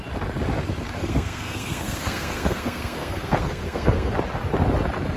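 Wind buffeting the microphone of a phone filming from a moving two-wheeler: a loud, continuous rush with irregular low gusts, over the noise of the vehicle and road traffic.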